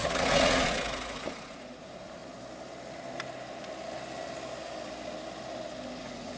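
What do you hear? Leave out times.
The diesel engine of a cassava-laden light truck running at low speed as it crawls through deep muddy ruts.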